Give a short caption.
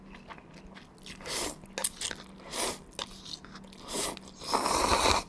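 Close-miked eating of cold buckwheat noodles dipped in sauce: a series of loud slurps and chewing.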